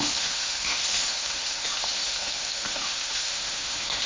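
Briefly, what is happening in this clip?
Chopped sponge gourd sizzling in hot oil in a metal pot as more pieces are tipped in and stirred: a steady frying hiss with scattered light clicks of the metal plate and spoon against the pot.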